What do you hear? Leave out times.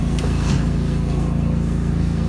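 Electric commuter train running, heard from just behind the driver's cab: a steady low hum and rumble with a few faint clicks.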